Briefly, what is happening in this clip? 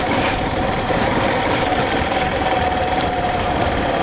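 Yamaha Factor 150's single-cylinder four-stroke engine running steadily at low speed, heard from the rider's position, with the rattle of the tyres over cobblestones.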